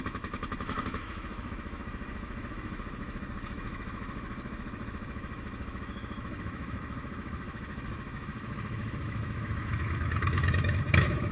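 Suzuki DR650 single-cylinder motorcycle engine running at low speed, heard from on the bike. It gets louder a couple of seconds before a single sharp knock about eleven seconds in.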